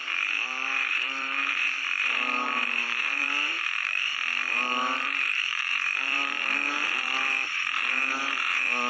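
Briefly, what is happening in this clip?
Frogs croaking in a chorus, rhythmic pulsing calls over a steady high-pitched drone, fading in slowly and growing louder.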